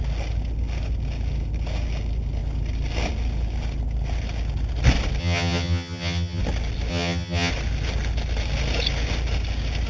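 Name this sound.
walker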